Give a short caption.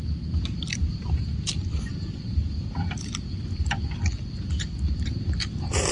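A person eating kuy teav noodle soup with chopsticks: wet chewing and slurping of noodles.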